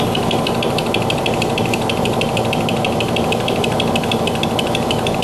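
Metal lathe running, with a faint rapid ticking, about six or seven ticks a second, as the cutting tool's tip touches the double-sided tape that holds a thin aluminium disc to the faceplate.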